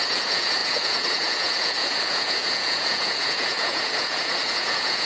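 Electroacoustic fixed-media soundtrack: a steady high hiss with two held high tones and a fast, even high pulsing on top, about four pulses a second.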